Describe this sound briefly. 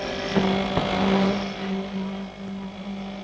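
Concrete-pouring machinery running steadily as wet concrete is placed over rebar.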